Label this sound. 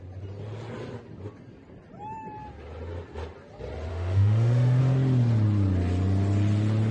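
truck engine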